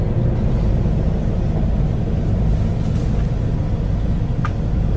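A steady low rumble of background noise, with a brief faint high note near the end.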